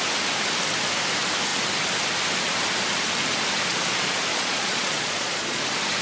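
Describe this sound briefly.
Water pouring down the tiers of a small artificial waterfall, a steady even rush of falling water.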